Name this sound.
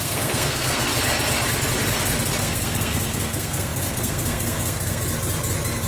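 garden tractor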